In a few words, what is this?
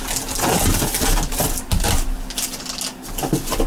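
trading cards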